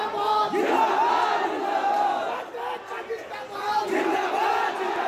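A crowd of students shouting together in protest, many voices at once. The shouting dips briefly around two and a half seconds in, then swells again.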